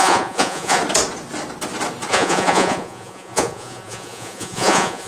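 Darts striking a dartboard: a few sharp thuds, the loudest just after the start, with short low vocal sounds in between.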